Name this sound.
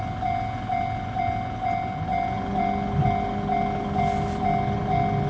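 level crossing bell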